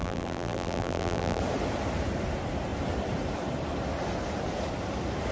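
Rough sea surf breaking and washing up a sandy beach in a steady rush.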